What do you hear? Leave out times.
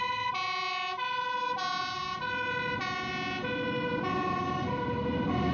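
Fire engine pulling out on an emergency call: first its engine running and growing louder as it rolls out of the station.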